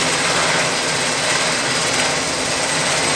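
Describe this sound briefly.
F-35C's single F135 jet engine running steadily at low taxi power: a continuous rush of noise with high, whining tones.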